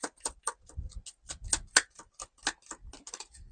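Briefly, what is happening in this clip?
Tarot cards being shuffled by hand: a run of quick, irregular card clicks and slaps.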